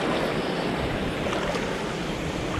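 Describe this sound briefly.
Steady rush of river water flowing over a rocky shoal, with a few faint ticks.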